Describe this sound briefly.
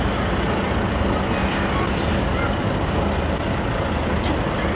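Heavy-haulage truck and multi-axle low-loader trailer going slowly past, its diesel engine running steadily under tyre and road noise. There are four short, sharp hisses of air.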